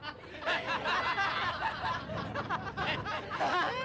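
Men laughing loudly.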